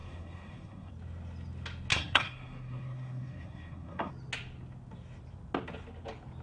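A small angled screwdriver turning a plastic cam-lock fitting that draws two particle-board wardrobe panels tight together, giving about seven short sharp clicks and knocks, the loudest pair about two seconds in, over a steady low hum.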